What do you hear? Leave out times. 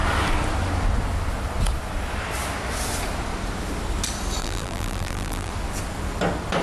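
Steady low workshop rumble with a few sharp knocks and clatters as a hydraulic ram and its hose are picked up and handled.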